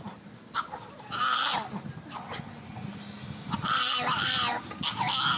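Miniature pinscher puppy crying in high-pitched whines: a short cry about a second in, then a longer one around three and a half seconds in followed by a brief third; it is crying because it wants its owner. A low muffled bump comes near the end.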